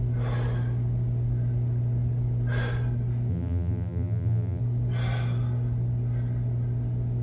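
A man exhaling hard from exertion during bodyweight lunges, three breaths about two and a half seconds apart, over a steady low hum.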